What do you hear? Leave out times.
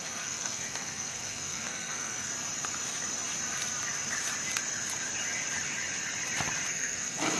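Handling noise from a leather knife pouch and a small plastic bag: scattered light clicks and rustles over a steady high hiss.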